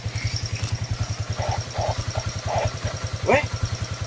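A vehicle engine idling, heard as a faint, steady, even low throb, with faint distant voices in the middle and a short spoken word near the end.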